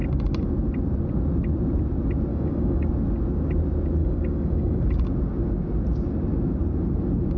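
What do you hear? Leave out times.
Steady low rumble of a car driving at speed, with tyre, road and engine noise heard from inside the cabin.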